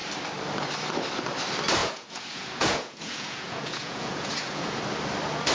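Three rifle shots from an AR-15-style rifle, each a short, sharp report: one about one and a half seconds in, another a second later, and a third near the end.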